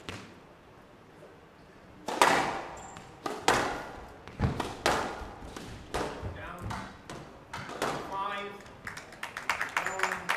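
A squash ball is bounced lightly a few times, then a rally: sharp strikes of racket on ball and ball off the glass walls, ringing in the hall. Near the end the crowd breaks into applause as the game is won.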